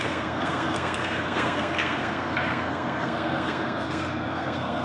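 Steady, even background hiss of a meeting room, with a few faint soft clicks and rustles.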